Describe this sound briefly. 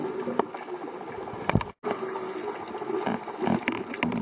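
Scuba regulator breathing heard underwater.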